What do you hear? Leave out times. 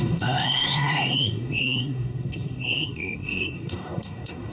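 Caged songbird chirping over and over: short chip notes with a rising flick, coming in quick bursts.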